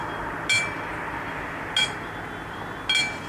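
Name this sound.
crossing bell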